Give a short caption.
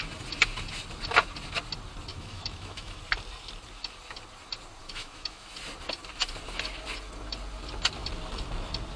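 Inside a car: quiet cabin with a few scattered clicks while the car sits slowed or stopped.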